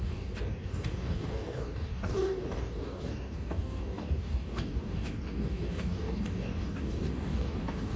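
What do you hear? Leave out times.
Freight train rolling past: a steady low rumble of loaded flatcars and tank cars, with wheels clicking over the rail joints.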